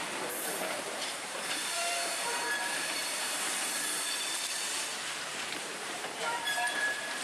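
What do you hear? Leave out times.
Freight train of covered box wagons rolling past close by: a steady rumble and clatter of wheels over the rail joints.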